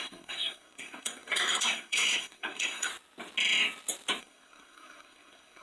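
Pet budgerigars (parakeets) chattering in quick, irregular bursts of harsh chirps, loudest in the first four seconds and then falling away. A faint, thin, steady tone comes and goes near the end.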